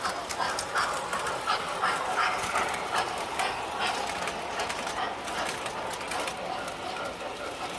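Tinplate model trains running on metal track: a steady rumble of wheels and motors with a rapid, uneven clicking of wheels over the rails, a little louder between about a half and three and a half seconds in.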